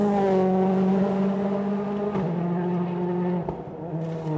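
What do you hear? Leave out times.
Ford Fiesta RS WRC rally car at full throttle, its engine note stepping up and down with quick gear changes and lifts.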